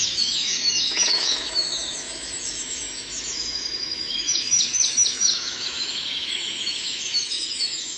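Several birds chirping and calling together, with a quick run of repeated chirps about halfway through; the chorus fades out at the very end.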